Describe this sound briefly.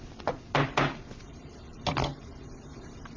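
Trading cards in plastic sleeves and rigid toploaders being handled: scattered light plastic clicks and taps.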